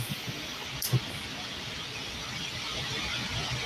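A sharp click about a second in, followed at once by a fainter second click, against faint steady room hiss.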